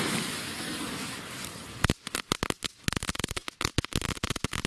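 A Knatterfritz crackling firework: first the hiss of its burning, sparking fuse, then, about one and a half seconds in, a dense run of fast, irregular sharp crackling pops.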